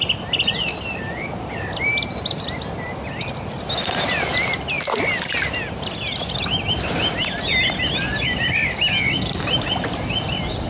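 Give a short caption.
Small birds chirping and warbling over a steady outdoor hush.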